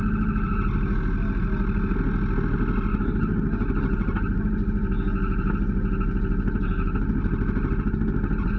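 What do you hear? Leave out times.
Kawasaki KVF 650 ATV's V-twin engine running under way.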